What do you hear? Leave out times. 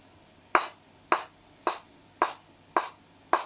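Kitchen knife dicing peeled eggs on a wooden cutting board: sharp knocks of the blade against the board.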